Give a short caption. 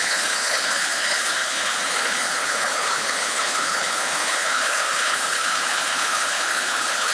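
Steam blasting from the boiler blowdown valves on the sides of a 7½-inch gauge live steam locomotive, a loud steady hiss as the boiler pressure is released after shutdown. The hiss shifts in tone abruptly a few times.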